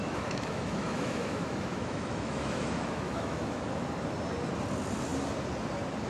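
Steady city street traffic noise: an even rush of engines and tyres from slow-moving vehicles, with no siren sounding.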